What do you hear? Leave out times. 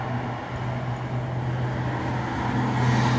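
A passing vehicle.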